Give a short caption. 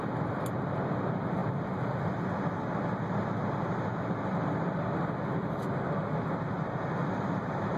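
Steady tyre and engine noise of a car driving through a long road tunnel.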